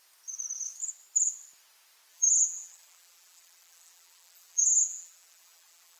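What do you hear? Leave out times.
Bohemian waxwings giving their high, thin trilling calls.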